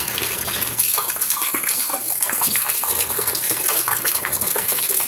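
Water from a garden hose pouring and splashing into the water of a filled inflatable paddling pool, a steady splashing rush that grows louder about a second in.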